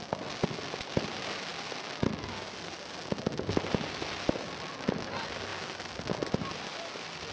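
Crackling ground fireworks going off: many sharp cracks and pops at an irregular rapid pace over a steady fizzing hiss of burning sparks.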